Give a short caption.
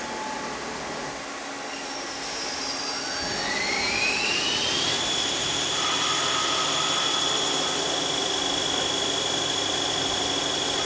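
Mazak CNC lathe running a part program with flood coolant.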